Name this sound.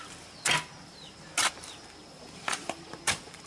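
shovel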